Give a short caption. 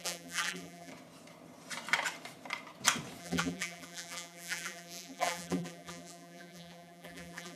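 Scattered clicks, rustles and knocks of electrical cables being handled and pushed through a hole in a wall.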